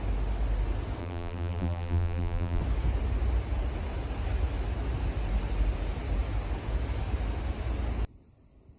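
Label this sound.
wind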